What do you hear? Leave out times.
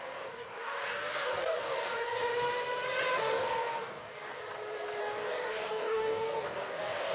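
2010 Formula One cars' 2.4-litre V8 engines at high revs, car after car accelerating past. The pitch climbs in steps and drops back over and over, the upshifts and downshifts of cars pulling out of a slow corner and braking into it.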